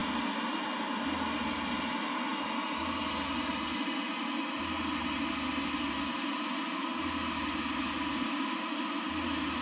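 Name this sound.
bidet spray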